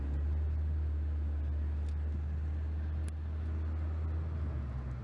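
Car driving, heard from inside the cabin: a steady low engine and road drone that eases off about five seconds in.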